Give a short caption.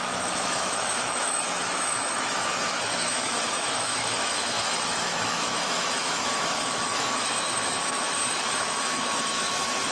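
Bell 206 JetRanger helicopter running on the ground with its rotor turning: a steady high turbine whine over the rush of the rotor and engine.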